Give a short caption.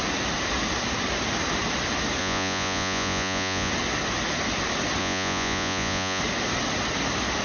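Mountain stream rushing over a rocky cascade: a loud, steady rush of water.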